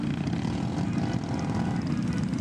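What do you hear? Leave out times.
ATV engines running with a steady low rumble.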